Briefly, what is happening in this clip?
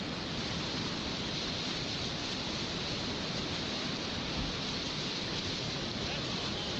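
Whitewater rapids of a boulder-strewn river rushing and churning steadily, heard from a kayak at water level.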